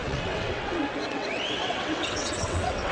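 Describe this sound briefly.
Basketball dribbled on a hardwood court before a free throw, a few low thuds over the steady murmur and chatter of an arena crowd.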